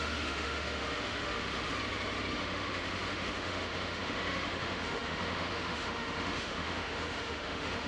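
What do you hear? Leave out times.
Motorcycle engine running steadily while ridden off-road, under a continuous rush of wind and riding noise.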